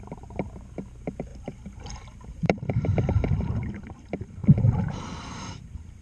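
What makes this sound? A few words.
scuba regulator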